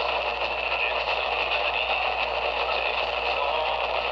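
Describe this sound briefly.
Portable AM radio tuned to 1430 kHz giving steady static and noise, with no clear programme audio. The strong co-channel local station WDAL is nulled, leaving weak, noisy reception.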